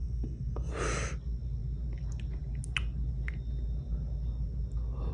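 One short breath, about half a second long, taken about half a second in as a person comes off a hit from a vape pen. It is followed by a few faint clicks.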